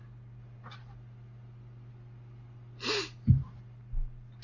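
Steady low electrical hum on a voice-chat microphone line, with one short, breathy vocal burst from a person about three seconds in, followed by two low thumps.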